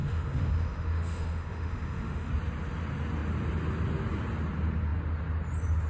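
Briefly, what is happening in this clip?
Garbage truck's diesel engine running steadily, a constant low hum.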